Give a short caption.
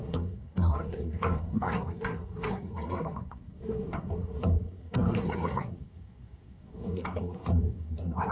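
Air and brake fluid gurgling and bubbling through bench-bleed tubes back into the reservoir of a 1-1/8-inch-bore manual brake master cylinder as the brake pedal is pumped, with four sharper thumps along the way. The bubbling is the sign of air still being purged from the master cylinder.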